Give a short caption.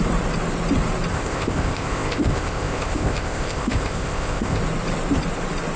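Heavy rain falling on a car's roof and windshield, heard from inside the cabin, over a faint steady low hum.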